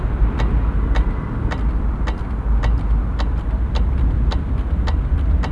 Early in the morning with yet empty streets, rhythmic traffic cicadas goes on.
Recorded with Soundman OKM on Zoom H2n